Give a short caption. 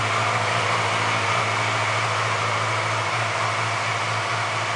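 2006 Yamaha R6's inline-four engine idling steadily, an even hum that holds at a constant level with no revving.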